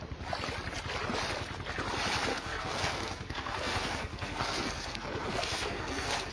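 Shallow river water splashing in even surges, about one every three quarters of a second, as someone wades across on foot, with wind rumbling on the phone's microphone.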